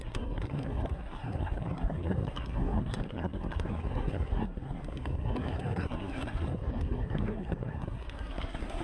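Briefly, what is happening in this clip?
Heavy wind rumble on the microphone as a mountain bike rides fast down a dirt singletrack, with frequent knocks and rattles from the bike and tyres over rough ground.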